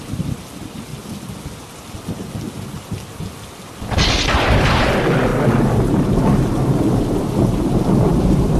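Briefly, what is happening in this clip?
Thunder: a low rumbling.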